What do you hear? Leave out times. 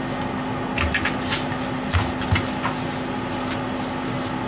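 A few sharp knocks and clatters of kitchen things being handled on a counter.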